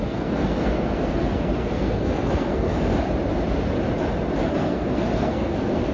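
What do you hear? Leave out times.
New York City Subway A train pulling into an underground station.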